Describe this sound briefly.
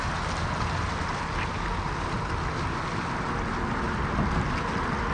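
Wind buffeting the microphone in a steady low rumble, with small waves lapping and splashing against the rocks at the foot of a seawall.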